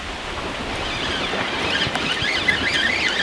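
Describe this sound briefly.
Wind buffeting the microphone over small waves washing against shoreline rocks.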